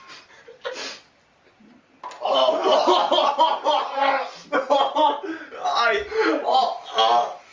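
Two young men laughing and making wordless vocal reactions right after biting into Bean Boozled jelly beans, loud and almost continuous from about two seconds in.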